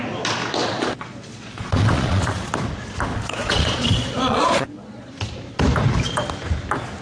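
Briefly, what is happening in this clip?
Celluloid-type table tennis ball clicking back and forth between rubber-faced bats and the table in quick rallies, with brief pauses between points.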